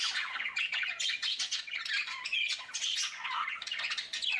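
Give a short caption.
Several pet budgerigars chirping and chattering without pause, a dense stream of quick calls mixed with short clicks.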